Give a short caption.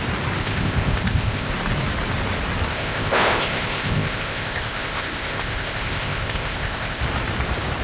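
Thunderstorm: steady heavy rain with rolling thunder.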